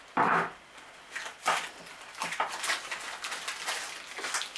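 Hands rummaging in a burlap sack of groceries: rustling of the sacking and plastic packaging, with a short loud rustle about half a second in, then scattered lighter rustles and knocks.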